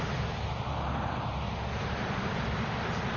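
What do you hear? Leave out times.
Orion V city bus's diesel engine running as it approaches.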